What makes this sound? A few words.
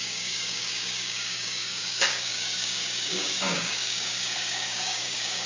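hiss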